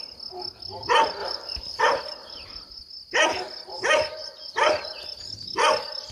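A tied-up dog barking repeatedly, about seven sharp barks roughly a second apart.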